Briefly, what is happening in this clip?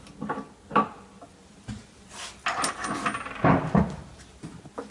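Metal clicks and knocks of a steel chuck being handled on the spindle of a Habegger JH 102 watchmaker's lathe.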